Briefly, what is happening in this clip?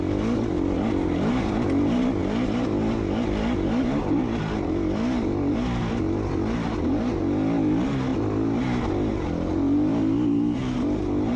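KTM EXC 250F enduro bike's single-cylinder four-stroke engine running hard, its pitch rising and falling as the throttle opens and closes.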